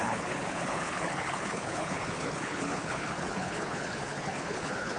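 Steady outdoor background noise, an even hiss with no single clear event and no bird calls standing out.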